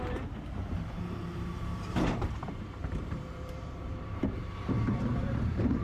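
Refuse truck (bin lorry) running with a steady low rumble, with clatters and knocks from wheelie bins being handled at its bin lift, the loudest about two seconds in.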